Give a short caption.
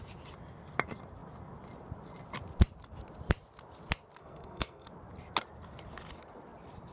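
A series of about eight sharp, irregular clicks.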